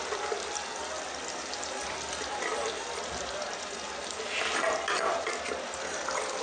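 Sauce cooking in an aluminium pot on a gas burner, a steady hiss, with a metal spoon stirring and clinking against the pot in a short cluster about four and a half seconds in.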